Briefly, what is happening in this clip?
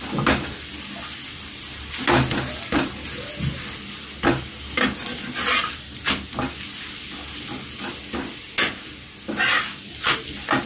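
Thepla shallow-frying in oil on a flat tawa, sizzling steadily, with repeated short scrapes and knocks of a flat metal spatula pressing it against the griddle.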